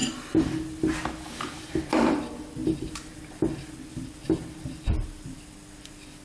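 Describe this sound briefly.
Metal hand tools and a steel stud being handled on a workbench: scattered clicks and knocks.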